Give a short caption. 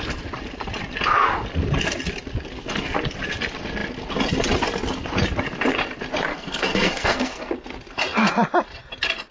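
Hardtail mountain bike clattering and rattling down a rough dirt trail: chain slap, frame and tyre noise over bumps.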